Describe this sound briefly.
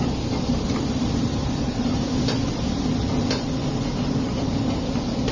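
A metal slotted ladle stirring vegetables in a black kadai over a gas flame, with a steady sizzling hiss from the pan and burner.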